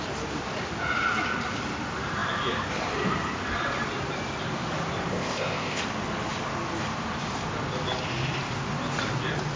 two cleaners working in an office - vacuuming, moving things around, knocking over pieces of furniture. nice reverb of conversations and steps in the alcove of a tin building. dog barks echoing of the nearby apartment buildings, a few older man talking on a bench a few meters away, people walking, taking care of their Saturday morning errands.
1 March, 13:40